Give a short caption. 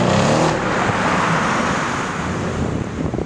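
Performance car engines revving and accelerating away on a city street, several cars in turn. First an Audi RS7's twin-turbo V8 pulls away with rising revs.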